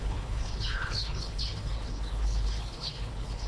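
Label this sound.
birds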